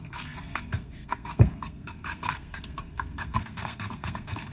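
A small carving tool scraping and stirring thick glaze in a small container, with many quick, irregular scratches against the bottom and sides and one louder knock about one and a half seconds in: settled glaze being mixed back up.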